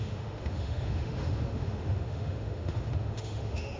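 Badminton rackets striking a shuttlecock in a rally, a sharp hit every second or so. A shoe squeaks on the court floor near the end, over a steady low rumble.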